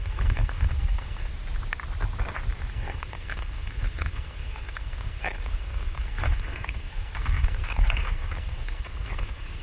Crabs in Salt Marshes
hydrophone recording of crabs in small body of water